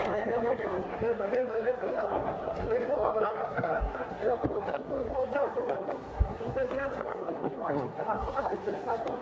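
Men's voices shouting and calling over one another, loud and steady throughout, with a few dull low thumps mixed in.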